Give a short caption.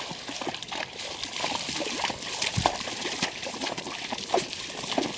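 Mules' hooves wading and splashing through a shallow creek.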